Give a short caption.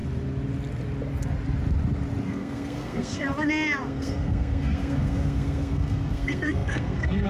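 Motorboat and jet ski engines running on the lake, a steady drone whose pitch steps up and down now and then, with brief voices over it.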